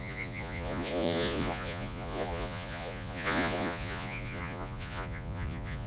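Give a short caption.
A flock of mallard ducks quacking and dabbling in the water as they feed, with short high calls scattered through.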